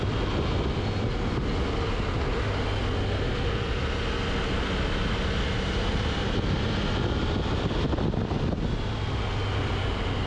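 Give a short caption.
Yamaha XSR900's inline-three engine through its stock exhaust, running under way as the bike is ridden, its pitch rising and falling with the throttle. Wind rushes over the microphone.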